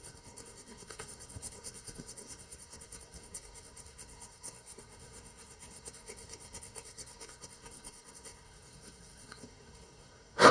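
Faber-Castell Polychromos coloured pencil scratching faintly on hot-press watercolour paper in quick short shading strokes, about five a second, stopping about nine seconds in. A single short click-like sound comes near the end.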